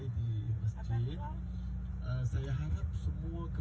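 A man talking into a microphone over the bus's sound system, with the steady low rumble of the bus's engine and road noise in the cabin underneath.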